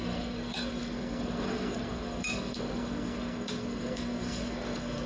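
Cutlery clinking against dishes while eating: a few sharp clinks, one at under a second in and a ringing one about two and a half seconds in, over a steady low hum.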